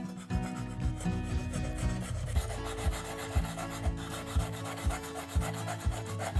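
Steel molding plane iron rubbed back and forth on abrasive by hand, a continuous scratchy grinding as its curved profile is reground and sharpened.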